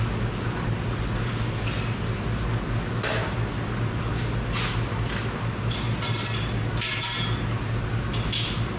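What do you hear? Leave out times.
Metal tools and engine parts clinking and knocking now and then.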